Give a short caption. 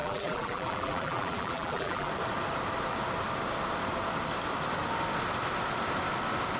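Lenovo ThinkStation P3 Ultra's cooling fans running at idle: a steady whir with faint whining tones.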